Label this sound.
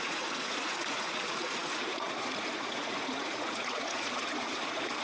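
stream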